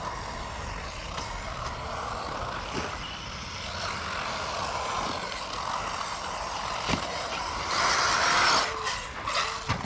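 Kyosho MP9e 1/8-scale electric RC buggy running on a dirt track, its electric motor and tyres making a steady noise that peaks around seven and a half seconds in. A few sharp knocks come through, one near the end.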